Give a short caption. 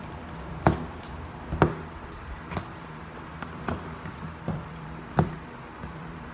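Metal spoon and fork clicking and scraping against plastic takeout containers.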